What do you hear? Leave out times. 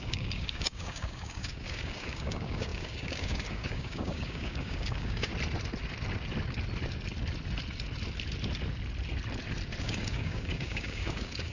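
Mountain bike riding down a rocky dirt trail, heard from a GoPro mounted on the bike: wind buffets the microphone, the tyres crunch over loose stones, and the bike rattles with many small knocks.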